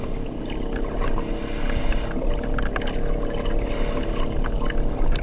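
A small fishing boat's engine running steadily, with scattered sharp clicks and knocks from handling close by.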